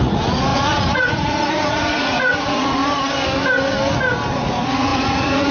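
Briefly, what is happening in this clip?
Several 1/5-scale petrol RC buggies racing, their small two-stroke engines revving up and down over one another.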